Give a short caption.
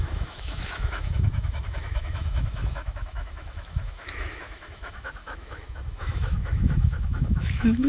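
A dog panting, over a low, uneven rumble on the microphone.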